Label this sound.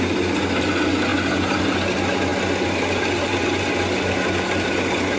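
combine harvester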